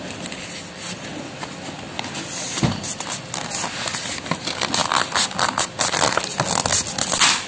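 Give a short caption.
A sheet of origami paper being handled and folded by hand: rustling and crinkling.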